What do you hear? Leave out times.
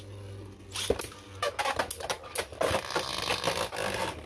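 Two Beyblade Burst spinning tops (Cyclone Ragnaruk and Ultimate Valkyrie) in a plastic stadium: a steady whir.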